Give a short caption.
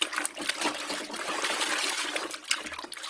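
Soapy water splashing and sloshing in a basin as a plastic toy truck is swished through it by hand.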